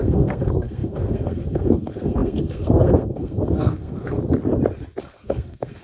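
Footsteps of a person running on the ground, thudding unevenly, with low rumbling wind and handling noise on the phone's microphone.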